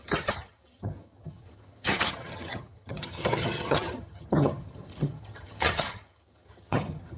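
Pneumatic brad nailer firing into the corners of a pine frame: four sharp snaps, one to two seconds apart, with the wooden frame being slid and shifted on the workbench in between.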